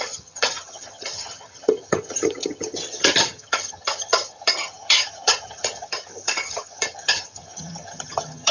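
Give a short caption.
A utensil stirring bee larvae in a metal pan, with irregular clinks and scrapes against the pan, as the larvae cook down until their water has dried off.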